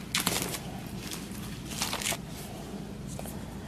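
Clear plastic wrapper being peeled and pulled off a pack of paper notebooks: faint crinkling and tearing rustles, a few about half a second in and again around two seconds in.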